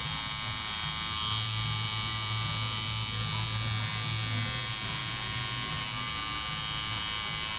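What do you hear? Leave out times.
Electric tattoo machine buzzing steadily as its needle works into the skin of a leg, retouching an existing tattoo.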